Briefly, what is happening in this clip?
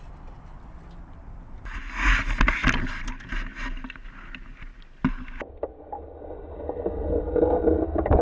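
Water splashing and gurgling against a camera at the waterline as a hooked muskie thrashes at the surface beside the boat and is drawn into a landing net. Scattered sharp knocks sound through the water noise.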